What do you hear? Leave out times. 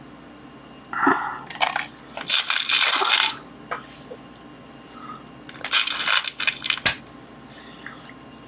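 Small metal screws clinking and rattling against each other and a plastic compartment organizer box as they are picked through by hand, in about five short bouts of jingling.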